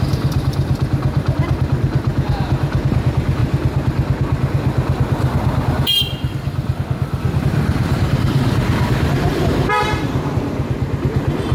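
An engine idling steadily with a fast, even low throb, and two short vehicle horn toots, one about halfway through and one near the end.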